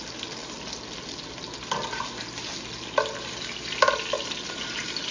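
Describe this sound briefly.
Butter and olive oil sizzling in a hot skillet after searing chicken thighs.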